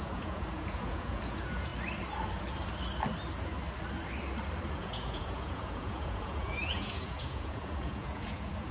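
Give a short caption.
Forest insects keeping up a steady high-pitched trill.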